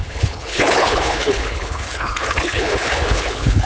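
Paddle strokes splashing and river water lapping against an inflatable kayak, with a louder splash about a second in. Wind rumbles on the microphone.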